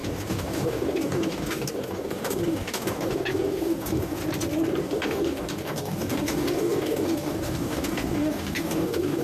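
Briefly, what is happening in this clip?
A loft full of Pakistani high flyer pigeons cooing, many overlapping coos running on without a break, heard in a small enclosed room, with scattered small clicks throughout.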